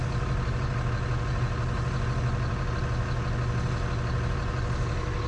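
Engine of a slow-moving farm vehicle running steadily on the road, a continuous low drone with no change in pace.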